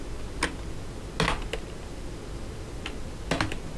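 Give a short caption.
Keys on a computer keyboard tapped one at a time, slowly and unevenly, as a serial number is typed in. The clicks are faint.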